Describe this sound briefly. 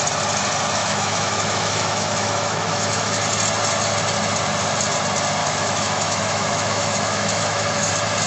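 Wheat threshing machine running steadily: a continuous mechanical drone with a constant low hum that holds level throughout.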